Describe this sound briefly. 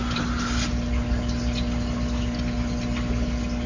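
Aquarium equipment running: a steady low hum with faint water drips and light ticks.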